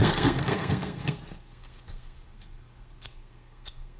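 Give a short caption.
Sandblasted cast-iron vise parts being handled on a wooden workbench. There is a brief rustle.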